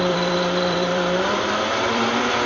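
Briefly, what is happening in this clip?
Vitamix S50 blender blending thick pancake batter, with its speed dial turned by hand.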